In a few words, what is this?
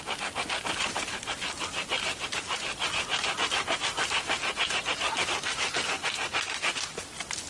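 hand saw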